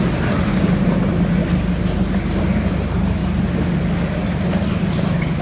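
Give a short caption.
Boat's outboard motor idling steadily, a low even hum.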